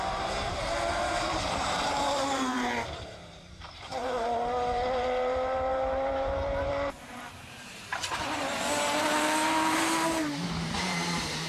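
Rally car engine at full throttle on a tarmac stage, the pitch climbing hard several times. Twice the sound drops away sharply as the driver lifts off for a corner, then climbs again. Near the end a steadier engine note follows.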